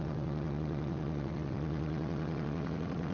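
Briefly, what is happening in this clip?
A 2019 Ford Mustang GT's 5.0-litre Coyote V8 idling steadily through its quad exhaust just after a cold start, warming up.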